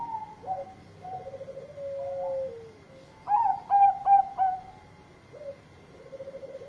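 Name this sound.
zebra dove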